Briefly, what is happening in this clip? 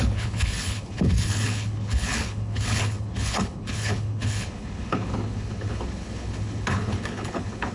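Plastic refrigerator trays and drawers being scrubbed with a sponge and wiped by hand.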